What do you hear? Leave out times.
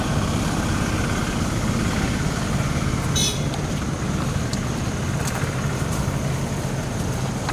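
A motorbike engine running steadily under way, with a constant low hum and rumble as it rides along a rough, muddy dirt track.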